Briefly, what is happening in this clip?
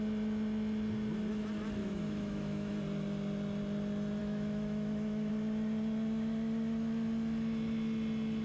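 Honda CBR600RR sport bike's 600 cc inline-four engine running at steady high cruising revs under way, its note slowly creeping up in pitch.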